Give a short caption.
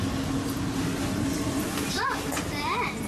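Steady low hum inside a sleeper train carriage.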